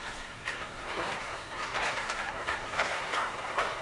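Soft, irregular rustling with faint small clicks, as of things being handled, with no speech.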